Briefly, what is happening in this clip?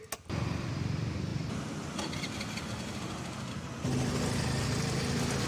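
Scooter engine and road sounds across quick cuts: engine running.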